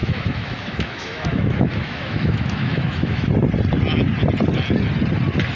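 Wind buffeting the microphone, an uneven low rumble that eases briefly about half a second in, over background traffic and faint voices.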